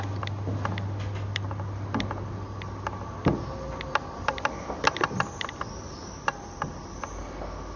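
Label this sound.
footsteps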